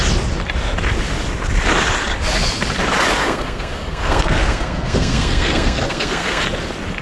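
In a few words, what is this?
skis on snow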